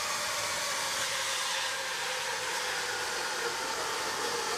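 A steady, loud rushing hiss that holds at one level without a break.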